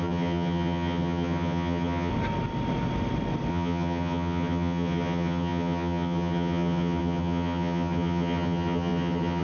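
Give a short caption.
Cabin noise of a McDonnell Douglas MD-88 landing: a steady rush of air and the rear-mounted JT8D turbofans.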